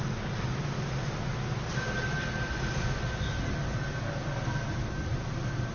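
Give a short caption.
Inside a Seoul Metro 4000-series subway car standing at a station, the car's equipment keeps up a steady low hum.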